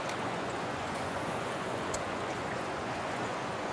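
Steady rush of a shallow, rocky river flowing over stones, with a few faint ticks over the top.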